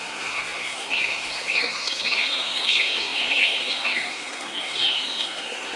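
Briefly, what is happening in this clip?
Several songbirds singing over a steady trickling stream.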